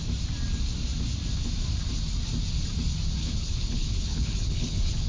北投區豐年公園, Taipei City - Cicadas sound
In the Park, Traffic Sound, Cicadas sound
Sony PCM D50+ Soundman OKM II